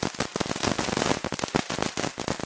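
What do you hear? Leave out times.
Ground fountain firework spraying sparks and crackling: a dense, rapid run of small pops.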